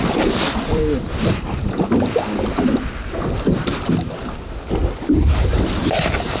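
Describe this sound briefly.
Water splashing and slapping at the side of an aluminium fishing boat as a hooked pike thrashes at the surface. Scattered knocks come with it.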